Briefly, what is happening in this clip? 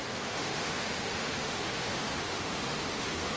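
Flash-flood water, thick with mud, pouring over a rock ledge and rushing down an arroyo: a loud, steady roar of water.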